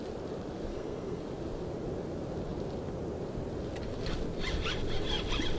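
A spinning fishing reel working a hooked striped bass, clicking and whirring from about four seconds in, over a low steady rumble.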